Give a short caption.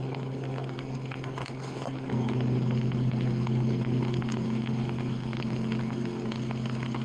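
Steady rain falling, a constant hiss full of small drop taps, over a low steady hum. A few sharp clicks from handling the bait jar and hook stand out.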